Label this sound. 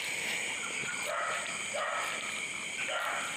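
footsteps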